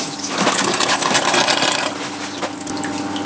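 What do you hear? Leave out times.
Flood coolant splashing onto a steel workpiece spinning in a lathe chuck, with the lathe running under it in a steady whine; the coolant is cooling the part, which has got hot from machining.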